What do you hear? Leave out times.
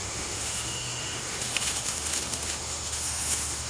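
Small wood fire crackling in a stainless steel twig stove.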